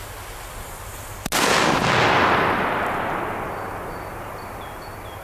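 A single very loud bang from a Scorpios T817B flash-powder banger of 1.6 g, about a second in, followed by a long echo that fades away over about three seconds.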